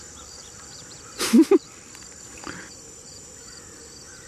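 Steady high-pitched chorus of insects. About one and a half seconds in, a person makes a brief loud two-part vocal sound close by.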